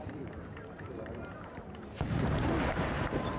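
A single aerial firework shell bursts with a loud bang about two seconds in, its sound echoing on, followed by a run of small crackling pops. Spectators talk quietly before the burst.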